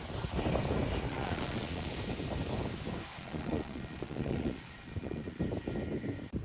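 Wind buffeting the microphone in gusts, a loud irregular rumble with a hiss above it, dropping away sharply at the very end.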